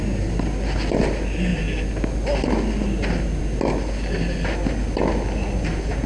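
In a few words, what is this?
knock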